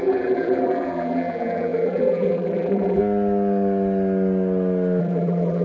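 Federal Signal Model 5 fire siren winding down after a test, its steady wail slowly falling in pitch.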